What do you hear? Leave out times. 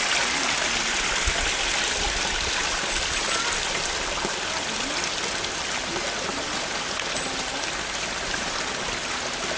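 Small mountain brook running over rocks.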